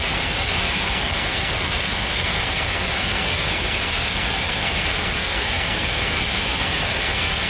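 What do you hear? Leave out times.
A steady, even wash of hiss-like noise with faint held tones underneath, unchanging throughout: a noise passage in a screamo/post-rock album recording.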